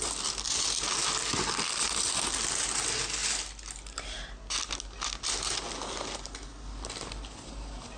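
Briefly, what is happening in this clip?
Tissue paper and clear plastic packaging rustling and crinkling in a shoe box as they are handled and folded back, in irregular bursts.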